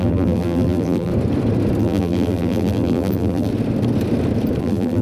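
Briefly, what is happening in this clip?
Steady low rumble of an aircraft rolling out along the runway after landing, heard from inside the cockpit: engine noise and the roll of the wheels on the runway.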